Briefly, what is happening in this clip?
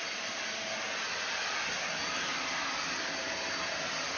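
Deerma DX700 handheld vacuum cleaner running steadily: a loud rush of air with a high motor whine.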